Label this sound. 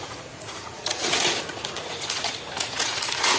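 plastic wrapper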